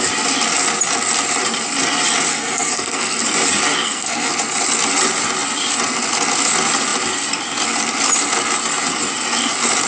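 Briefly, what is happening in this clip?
Super 8 film projector running: a steady mechanical whirr that holds level throughout.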